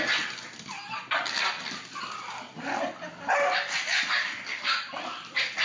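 Two dogs, a pug and a large white fluffy dog, play-fighting, giving a string of short, loud barks over several seconds.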